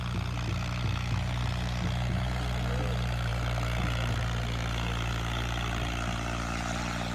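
Massey Ferguson 240's three-cylinder diesel engine running hard under load as the tractor drags a disc harrow through soil, a steady low drone that eases off near the end.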